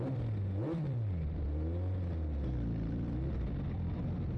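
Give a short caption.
Suzuki Hayabusa's inline-four engine running very loud, its pitch rising and falling again and again as the throttle is opened and closed.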